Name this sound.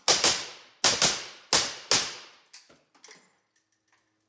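suppressed rifle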